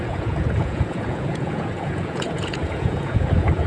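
Wind buffeting the microphone: an uneven low rumble that gusts louder near the end.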